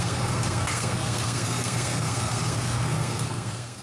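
Fried rice sizzling on a steel hibachi teppan griddle while a chef's metal spatulas scrape it and clack against the steel several times, over a steady low hum.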